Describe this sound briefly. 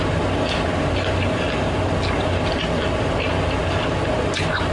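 A person chewing a bite of apple: scattered crunches and mouth clicks.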